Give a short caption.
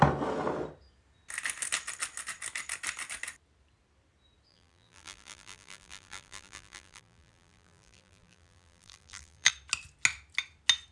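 Lemon rind rasped on a Microplane grater: two runs of quick, even scraping strokes, the first louder.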